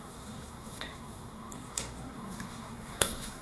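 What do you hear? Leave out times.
Hands handling a calfskin leather wallet: soft rustling with scattered small clicks and taps as it is opened, a card is pulled from a slot and it is folded shut.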